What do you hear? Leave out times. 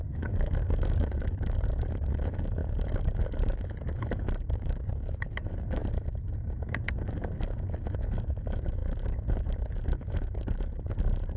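Wind buffeting the microphone of a moving camera: a loud, steady low rumble.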